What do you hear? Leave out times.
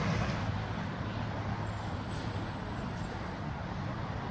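Tractor-trailer trucks and other road traffic passing.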